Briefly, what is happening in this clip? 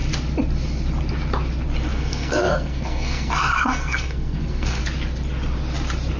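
Soft crunching and chewing of a crumbly chocolate cream-filled wafer cookie.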